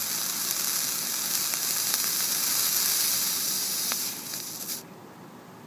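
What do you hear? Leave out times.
A freshly wrapped 30-gauge Kanthal A1 coil on an AGA T2 Genesis-style atomizer, fired from a Provari, sizzling steadily as e-liquid boils off its juice-saturated oxidized stainless mesh wick.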